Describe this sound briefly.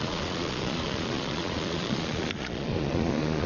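Water spilling over a low weir into a shallow stream, a steady rushing.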